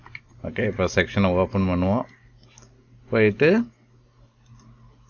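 A few computer mouse clicks near the start, amid a man's speech that is the loudest sound.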